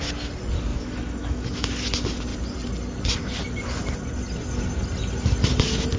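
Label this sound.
bird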